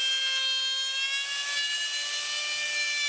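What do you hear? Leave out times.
Electric angle grinder with a sanding disc and an electric router working wood: a steady high motor whine over the hiss of abrasive and cutter on the wood.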